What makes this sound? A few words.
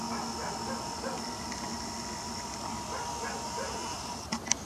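camera motor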